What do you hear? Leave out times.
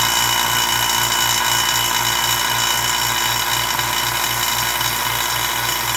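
Vacuum pump switched on and running steadily, pumping down the vacuum system.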